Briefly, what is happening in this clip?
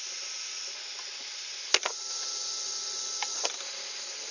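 Heat gun blowing with a steady hiss and a faint whine, softening the old glue so the wood veneer can be peeled off.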